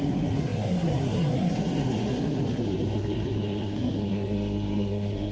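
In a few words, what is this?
tractor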